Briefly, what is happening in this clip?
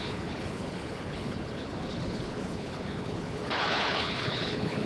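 Falcon 9 on the launch pad during propellant loading.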